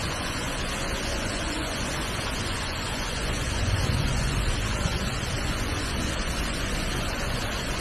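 Water pouring down a tall artificial rock waterfall into a pool: a steady rush of noise, with a low rumble swelling about three and a half seconds in.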